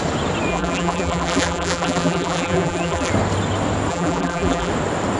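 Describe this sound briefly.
Steady insect chorus.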